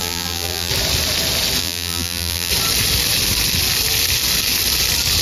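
Water pouring off the rim of a whale-tail fountain sculpture and splashing onto wet paving stones: a steady splashing hiss.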